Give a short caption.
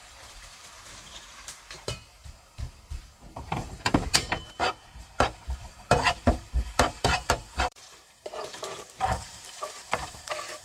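Food sizzling in a frying pan while being stirred.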